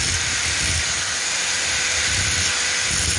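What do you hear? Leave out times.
Electric angle grinder running steadily as its abrasive disc works over the steel head of a claw hammer during restoration.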